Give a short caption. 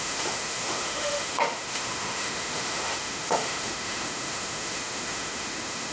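Ground onion paste with green chillies and ginger sizzling as it is sautéed in a non-stick pan and stirred with a wooden spoon: a steady frying hiss under the scraping of the spoon.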